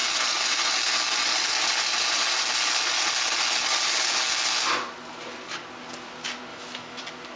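Flux-core wire-feed (MIG) welder arc crackling steadily as a bead is laid, with the heat turned up one notch. The arc cuts off sharply about five seconds in, followed by a few faint ticks.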